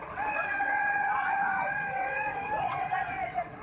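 Long, drawn-out shouts from a crowd of children, several held calls overlapping, over the low running noise of a small helicopter on the ground with its rotor turning.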